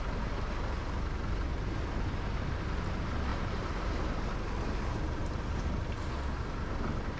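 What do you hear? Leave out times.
Steady low rumble of wind and water around a small open boat, even throughout with no distinct events.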